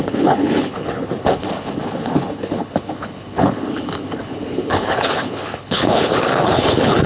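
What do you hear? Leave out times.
Foam packing sleeve and plastic wrapping rustling and crinkling as a battery charger is unwrapped by hand, with scattered light knocks and clicks.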